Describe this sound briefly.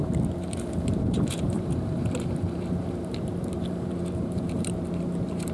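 Two cats crunching dry kibble, a run of small, irregular crisp cracks, over a steady low engine hum.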